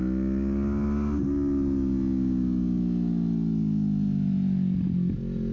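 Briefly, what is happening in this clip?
2018 Kawasaki Vulcan S's 649 cc parallel-twin engine running loud through a Delkevic 550 mm slash full exhaust, heard from the rider's seat.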